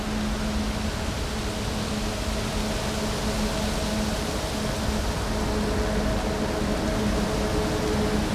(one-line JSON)
{"title": "UAM Campus Morasko - poplar trees", "date": "2015-06-14 12:41:00", "description": "intense swoosh of a few poplar trees.", "latitude": "52.47", "longitude": "16.92", "altitude": "94", "timezone": "Europe/Warsaw"}